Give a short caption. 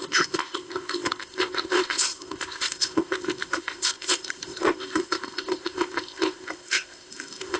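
A person chewing and biting a mouthful of braised pork humba and rice.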